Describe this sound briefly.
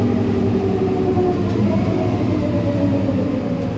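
Inside a MAN NL283 city bus on the move: the ZF automatic gearbox whines over the diesel engine's running.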